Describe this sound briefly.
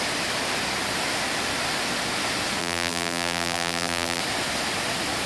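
A 90-foot horsetail waterfall: a steady, even rush of water falling onto rock.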